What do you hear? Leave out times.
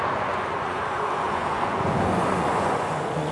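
Motorway traffic.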